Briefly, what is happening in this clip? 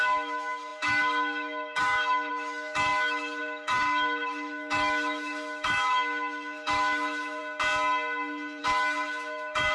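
A swinging church bell, the church's middle bell, ringing in full swing, heard close up in the belfry.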